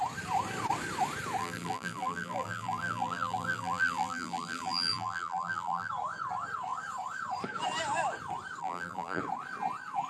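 A siren warbling quickly up and down, about three sweeps a second, going on without a break over a low rumble.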